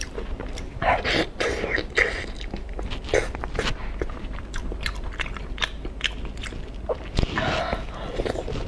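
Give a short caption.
Close-miked chewing and mouth sounds of someone eating glazed braised eel, a dense run of small wet clicks.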